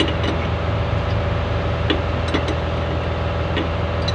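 An engine idling steadily with a low, even hum, with a few light, sharp clicks scattered through it.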